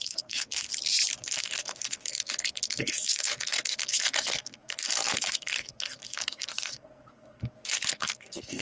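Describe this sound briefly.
2017 Bowman Platinum baseball card pack wrappers crinkling and tearing open by hand. The crackling comes in two long stretches.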